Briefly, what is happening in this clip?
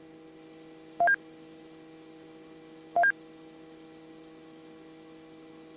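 Steady hum of a Robinson R44 helicopter gliding in an autorotation, heard through the cockpit intercom.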